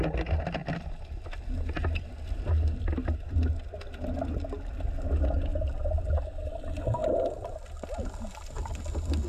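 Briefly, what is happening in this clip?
Underwater rumble and gurgling of water moving around the camera, with knocks and scrapes as a speared fish is handled on the spear shaft.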